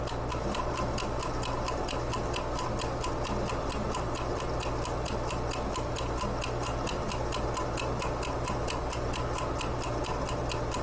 Sound effects > Objects / House appliances
CLOCKTick-Blue Snowball Microphone Timer Ticking Nicholas Judy TDC
A timer ticking.
Blue-brand, Blue-Snowball, cooking, egg, tick, timer